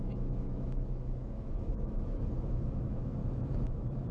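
A performance car's engine, heard from inside the cabin, running steadily under load at speed on a racetrack, with a low, even drone and road and wind noise.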